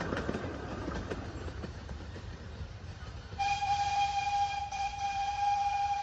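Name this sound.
train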